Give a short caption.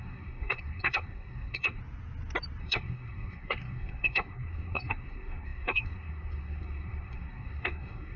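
Peregrine falcon pecking in the nest-box gravel, small stones clicking sharply about a dozen times at an uneven pace, over a faint steady low hum.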